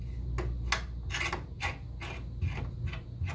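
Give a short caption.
2.5 mm hex key clicking and scraping in small screw heads on a metal plate as the screws are turned out: irregular sharp clicks, coming in quick runs, over a steady low hum.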